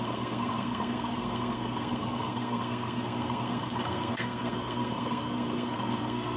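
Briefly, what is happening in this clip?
Ammco brake lathe running with a brake rotor spinning on its arbor, a steady motor hum.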